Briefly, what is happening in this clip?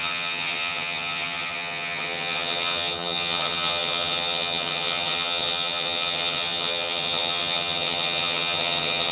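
F-35B Lightning II jet engines running on the ground: a steady high-pitched whine with several fixed tones over a rushing noise.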